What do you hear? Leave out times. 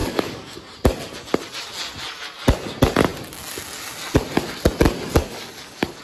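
Consumer fireworks going off: a rapid, irregular series of sharp bangs and crackling aerial bursts, coming in dense clusters with short lulls between.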